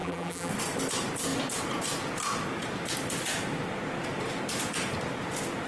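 Kitchen shears snipping and cracking through lobster shell as the legs are cut into small pieces: a dozen or so irregular sharp snaps.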